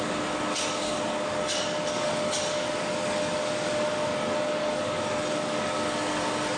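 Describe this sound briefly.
Twin-screw snack extruder machinery running: a steady mechanical hum with several held tones.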